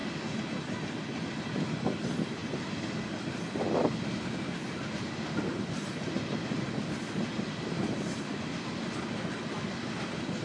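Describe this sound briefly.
CSX coal train's hopper cars rolling past: a steady rumble and clatter of steel wheels over the rails.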